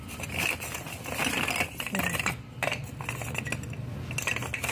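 Small unglazed yellow-baked clay saucers clinking and clattering against one another as a hand sorts through a crate of them, in several bursts.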